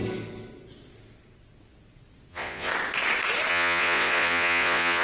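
A symphony orchestra's closing chord dies away in the hall's reverberation, followed by a brief hush. About two and a half seconds in, the audience breaks into applause all at once, and the clapping carries on.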